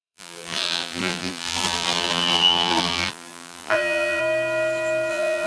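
A sharp scrape, then a hiss for about two and a half seconds that cuts off suddenly. About three and a half seconds in, a Buddhist altar bell (rin) is struck once and rings on steadily, several pitches at once over a low hum.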